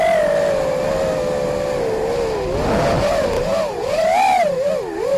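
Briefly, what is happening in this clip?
The brushless motors and propellers of a 5-inch FPV racing quadcopter (Racerstar BR2205 2300 kV motors) whine steadily, the pitch wavering up and down as the throttle changes.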